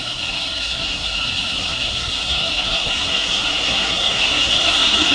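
London Midland Class 350 Desiro electric multiple unit passing close by, its traction equipment giving a high, steady whine that grows louder. A lower tone rising in pitch near the end marks the train gathering speed.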